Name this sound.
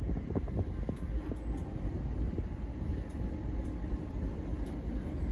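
train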